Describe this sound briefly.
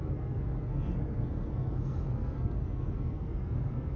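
Steady road and wind noise of a car driving at highway speed, heard from inside the car, with a strong low hum.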